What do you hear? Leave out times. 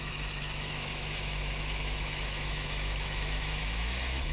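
Ultralight aircraft engine and propeller running steadily at idle.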